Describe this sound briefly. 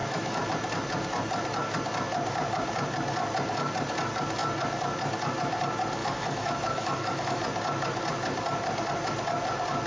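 Sheldon Vernon horizontal milling machine running.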